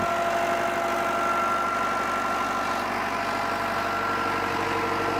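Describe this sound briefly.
Fiat 640 tractor's diesel engine running steadily at a constant speed.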